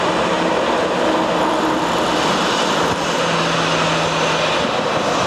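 Steady roar of a four-engined Airbus A340-300's CFM56 jet engines as the airliner rolls along the runway close by.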